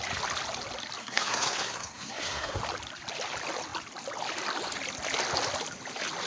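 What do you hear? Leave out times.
Wading through knee-deep floodwater.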